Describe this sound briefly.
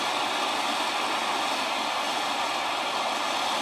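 Oxyacetylene torch flame hissing steadily while it heats a wire rod held in a bending jig.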